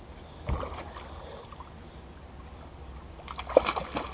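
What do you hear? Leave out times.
Scattered knocks and clicks on a fishing boat with faint water sloshing, over a low steady hum.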